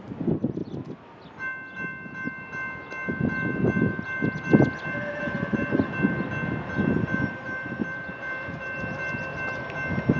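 Norfolk Southern GE D9-44CW locomotive's multi-chime air horn blowing one long held chord as the train approaches, starting about one and a half seconds in.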